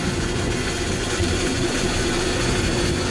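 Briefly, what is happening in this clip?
A sportfishing boat's engines running steadily under way, a constant hum over a rushing noise.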